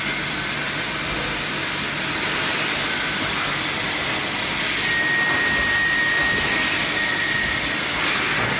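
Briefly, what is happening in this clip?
Steady hum and hiss of running industrial machinery, with a few scattered knocks.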